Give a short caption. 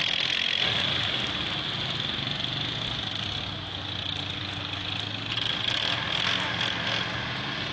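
ATV engines revving as four-wheelers churn through muddy water, with a hiss of spray.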